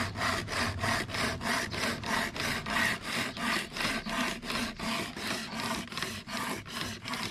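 Commando wire saw rasping back and forth through a PVC plastic pipe in a steady, even rhythm of about three to four strokes a second.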